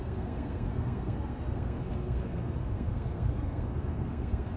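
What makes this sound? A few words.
plastic bag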